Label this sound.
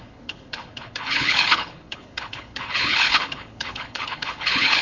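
scooter engine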